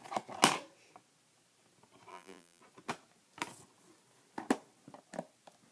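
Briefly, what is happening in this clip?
Plastic DVD cases being handled: scattered clicks and knocks with soft rustling between them.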